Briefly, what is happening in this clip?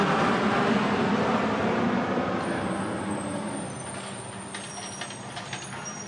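Garbage truck driving away, its engine and road noise fading steadily into the distance.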